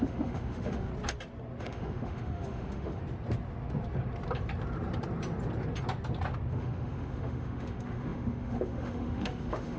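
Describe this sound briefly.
Running noise heard inside a 700 series Shinkansen passenger car as it rolls in toward its terminus: a steady low rumble with many scattered clicks and knocks from the car and track.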